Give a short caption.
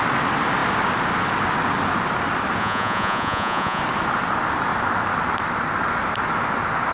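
Steady outdoor background rushing with no clear pitch, broken by a few sharp clicks.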